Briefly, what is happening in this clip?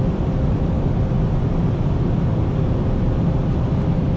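Cabin noise of a Mercedes-AMG CLS 53's 3.0-litre inline-six at steady Autobahn cruising speed: a loud, even low road and wind drone with a faint engine hum that shifts pitch slightly a few times. The interior noise is very loud, which the driver thinks comes from poor sealing on the car's right side.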